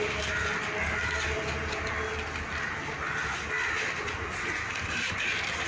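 Crows cawing faintly several times, with a couple of soft knocks near the end as a plastic pipe is handled.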